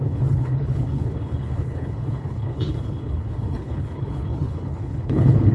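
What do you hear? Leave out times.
Steady low rumble of a car driving, heard from inside the cabin: engine and road noise.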